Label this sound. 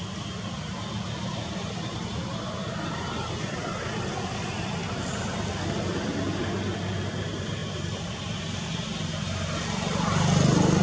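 ambient noise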